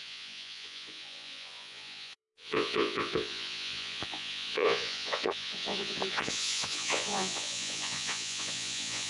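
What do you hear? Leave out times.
Steady hiss of a pressure cooker with beans cooking on the stove.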